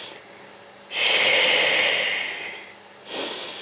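A woman breathing hard through her mouth, close to the microphone, in time with a bodyweight leg-kick exercise. There is a short breath at the start, a long loud breath from about a second in to nearly three seconds, and a shorter breath near the end.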